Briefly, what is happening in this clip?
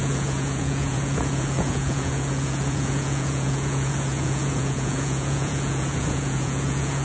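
A wake boat's engine runs steadily under way with a low hum, over the churning wash of its wake and wind on the microphone.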